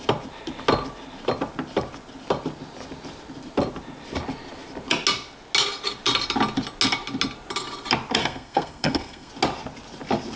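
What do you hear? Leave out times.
Screwdriver turning the mounting screws of a Cooler Master Hyper 212 Black Edition CPU cooler down onto their standoffs: an irregular run of small clicks and scrapes, with a few sharper clicks. The screws are being driven a few turns at a time in a crisscross order until they bottom out.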